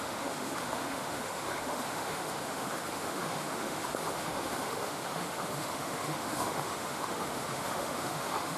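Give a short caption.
Shallow rocky creek running and trickling over stones, a steady rush of water, with a few light knocks.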